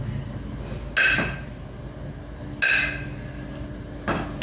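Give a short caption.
A spoon knocking and clinking against a steel cooking pot and a plate as fried chicken pieces are scraped into the sauce and stirred: about twenty sharp, ringing knocks at uneven intervals. A steady low hum runs underneath.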